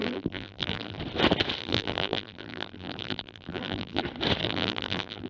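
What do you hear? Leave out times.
Close crackling and rustling of grass, twigs and brush scraping against a camera on a jämthund (Swedish elkhound) scuffling low in the undergrowth, with a few short whining animal cries.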